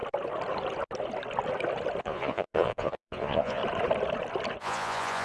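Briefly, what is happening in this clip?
Stream water heard through a camera at and below the surface.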